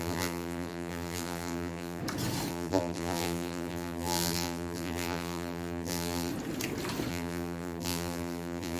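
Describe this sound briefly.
Wet squelching and squishing of a hand kneading raw meat in a yogurt-and-spice marinade in a metal bowl, in irregular strokes over a steady low hum.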